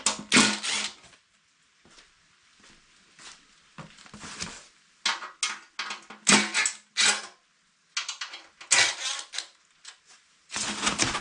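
Ridgid cordless drill-driver with a 4 mm hex bit run in short bursts to back bolts out of a steel bumper, with clicks and clinks of the bolts and metal. Near the end there is a longer, louder rustle of foam packing being pulled away.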